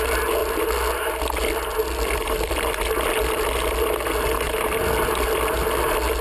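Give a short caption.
Wind rushing over a rider-mounted camera's microphone, mixed with the mountain bike rolling and rattling over a dirt singletrack: a loud, steady noise with a low rumble.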